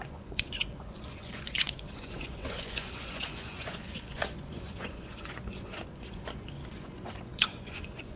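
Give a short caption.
A person chewing and biting folded, cheese-heavy pizza close to the microphone. Scattered short crunches and mouth clicks run over a steady background.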